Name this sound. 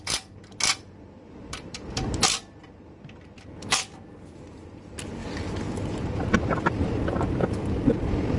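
cordless ratchet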